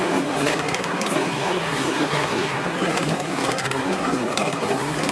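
Steady road and engine noise inside a moving taxi's cabin, with rattles and knocks from the car body at intervals.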